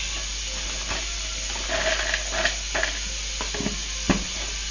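Thin plastic bag crinkling as small dry groceries are tipped from it into a plastic storage container, with scattered light clicks, then a sharp click about four seconds in as the container's lid is pressed on. A steady hiss runs underneath.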